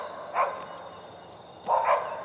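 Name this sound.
animal calls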